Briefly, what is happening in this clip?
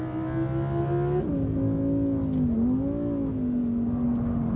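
Audi R8's V10 engine through an ASG aftermarket valve exhaust, heard loud from inside the cabin while being driven hard: the engine note climbs steadily through the revs and drops back at gear changes and lifts, over and over.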